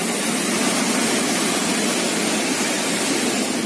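Hurricane-driven surf breaking and churning against a rocky seawall, giving a steady, unbroken noise of rough water.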